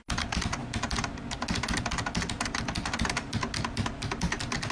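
Computer keyboard typing: rapid, irregular key clicks, starting a moment in.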